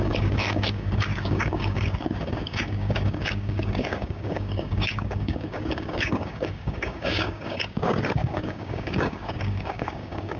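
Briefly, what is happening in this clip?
Close-miked mouth sounds of a person eating rice and fried pomfret by hand: chewing, wet lip smacks and small crunches in an irregular stream of sharp clicks.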